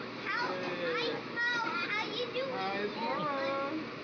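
Children's high-pitched, excited voices and squeals, rising and falling in pitch, over steady background noise.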